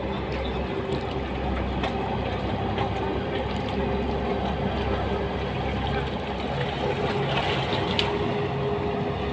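Boat engine running with a steady hum, over water sloshing against the hull.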